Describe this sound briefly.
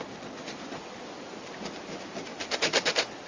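A man chewing a mouthful of salami pizza close to the microphone: scattered short crunchy clicks and mouth smacks.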